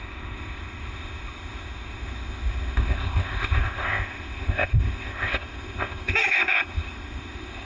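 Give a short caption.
ATV engines idling at low level.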